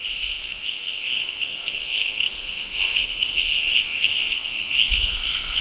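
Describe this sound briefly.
Rainforest insect chorus.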